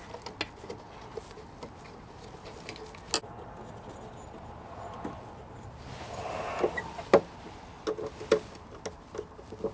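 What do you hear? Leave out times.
Scattered light clicks and taps of hand work on a truck door's inner metal frame, with a few brief rustling scrapes, as a replacement window regulator is lined up with its bolt holes.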